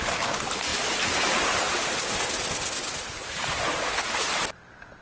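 Steady noise of wind and sea surf, cutting off abruptly about four and a half seconds in to a faint hiss.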